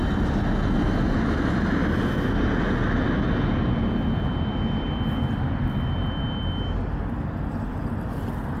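Lorry towing a trailer driving past, its engine and tyre noise slowly fading as it moves away. A thin, steady high whine runs alongside and stops about six and a half seconds in.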